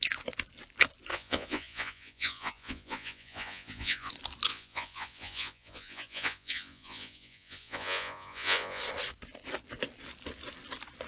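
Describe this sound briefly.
Close-miked chewing of cooked octopus eggs, a dense run of short, sharp mouth clicks.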